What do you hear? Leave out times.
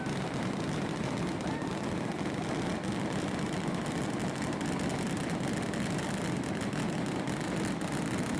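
Dense fireworks barrage: so many shells bursting at once that they blend into a continuous rumble, with rapid crackling over it.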